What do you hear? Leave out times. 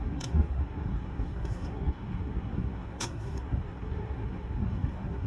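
Qalam (cut calligraphy pen) nib scratching across paper in a handful of short, sharp strokes as ink letters are drawn, over a steady low background rumble.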